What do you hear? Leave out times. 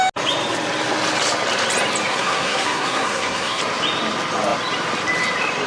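A young macaque gives a short pitched coo call.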